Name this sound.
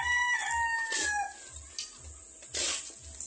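rooster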